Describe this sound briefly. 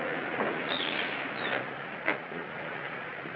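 A car being driven fast: steady engine and road noise, with short high-pitched squeals.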